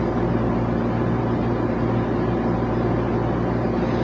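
Steady low hum with an even hiss: constant background machine noise.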